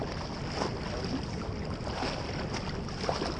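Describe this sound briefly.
Wind on the microphone over the rush of a fast, swollen river, with scattered short knocks and rustles.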